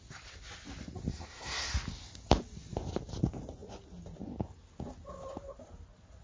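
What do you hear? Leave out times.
Chickens clucking in short scattered calls while they peck at a piece of bread.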